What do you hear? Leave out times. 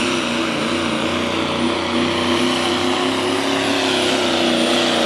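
Turbo-diesel Chevrolet Silverado pulling truck under full throttle hauling the pull sled.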